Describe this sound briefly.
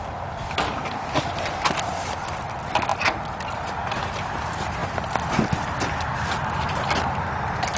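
Water from a hose running into a plastic tub of broken ice.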